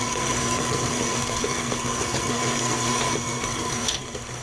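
Tilt-head stand mixer motor running steadily, its beater turning through creamy cookie batter of butter, sugar and egg, with a steady hum and light ticking. A sharp click about four seconds in.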